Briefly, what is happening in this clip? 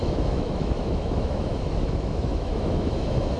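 Wind rushing over the camera's microphone at road speed, mixed with the Suzuki DR650SE's single-cylinder four-stroke engine running under way.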